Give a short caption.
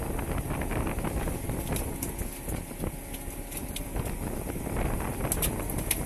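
Fishing boat's engine running steadily at sea, with wind buffeting the microphone.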